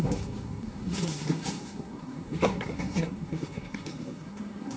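Light clicks, scrapes and rubbing of a steel sawmill bandsaw blade being handled while it is folded into a coil and tied.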